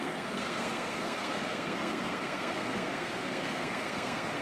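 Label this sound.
freight train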